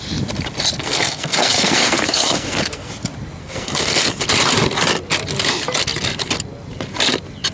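Small steel hand tools (hex keys, drill bits, calipers, bushings) clinking and jangling against each other as a hand rummages through them in a cardboard tray, in several bouts of rattling.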